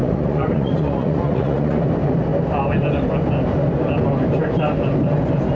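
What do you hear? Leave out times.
Elevated subway train running along the track, a steady loud rumble of wheels and car heard from inside the train.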